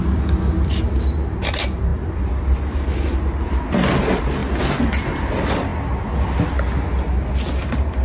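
Handling noise from a handheld phone being moved about: a steady low rumble with several brief scuffs and rustles, the strongest about four seconds in.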